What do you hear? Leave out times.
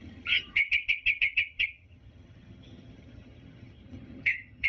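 Yellow-vented bulbul's female call.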